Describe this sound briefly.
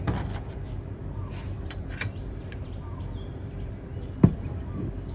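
Birds calling.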